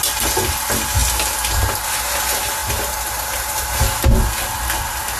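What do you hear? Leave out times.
Egg toast frying in a non-stick pan: a steady faint sizzle, with scattered sharp clicks and scrapes of a metal spoon against the pan.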